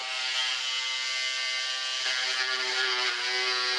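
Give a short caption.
Small handheld electric rotary tool cutting a slot into the edge of a model-aircraft wing.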